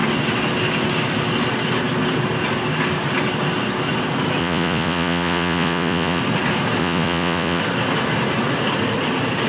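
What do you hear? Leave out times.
Small steel-wheeled rail carts carrying strings of ribbon rail rolling steadily past on the track: a continuous rumble with a faint thin squeal.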